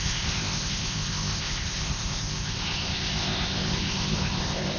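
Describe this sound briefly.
Pressure washer lance jet blasting moss and grime off block paving: a steady hiss of high-pressure water on the bricks over the constant hum of an engine.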